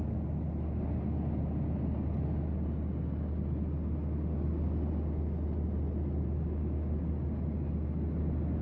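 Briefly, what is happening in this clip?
Steady jet engine and airflow roar inside the cabin of a Boeing 737-800 with CFM56 turbofans.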